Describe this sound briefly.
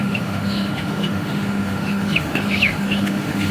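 Gray francolin chicks peeping.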